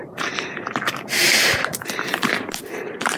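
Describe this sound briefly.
Footsteps crunching on a loose gravel path, at an uneven walking pace.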